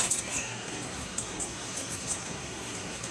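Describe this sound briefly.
A greyhound in a dirt pit.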